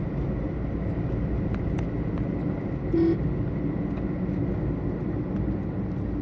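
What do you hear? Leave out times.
Steady road and engine noise heard from inside a moving car's cabin.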